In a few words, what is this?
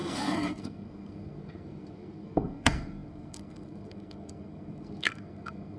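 cutting board scrape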